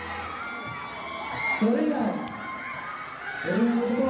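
Courtside basketball crowd, many of them youngsters, shouting and cheering over one another, with a louder single voice calling out about two seconds in.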